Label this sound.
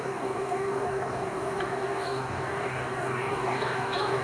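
electric locomotive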